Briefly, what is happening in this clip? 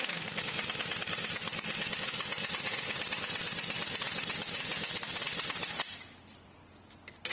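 Pneumatic impact wrench hammering on the wheel nuts of a truck wheel. It runs in three long bursts.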